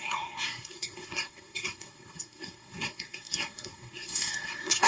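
Two people chewing and eating, with small clicks of a fork on a plate. About five seconds in, a short, loud rush of noise.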